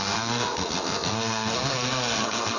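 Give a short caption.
Custom-assembled two-stroke chainsaw running at high revs as its chain cuts into the base of a teak trunk, the engine pitch wavering up and down under the load of the cut.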